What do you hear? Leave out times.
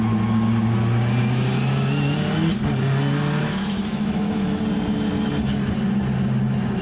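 Mazda RX3 race car's turbocharged rotary engine at full throttle, heard from inside the cabin.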